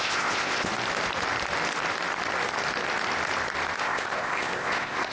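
An audience applauding: dense, steady clapping from many people.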